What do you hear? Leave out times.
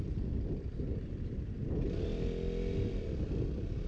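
Wind buffeting a GoPro's stock microphone inside its waterproof case, over a KTM Duke motorcycle's engine running underneath, its pitch rising and falling as the bike accelerates and slows.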